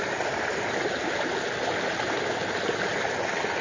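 Steady flowing of a small muddy creek's water, an even rushing with some trickling.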